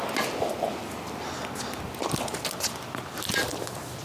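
Tennis rally: several sharp knocks of the ball off racket strings and the hard court, the loudest near the end.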